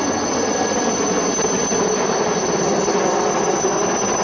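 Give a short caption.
Light turbine helicopter flying with a load slung on a long line: steady rotor and engine noise with a high, constant turbine whine.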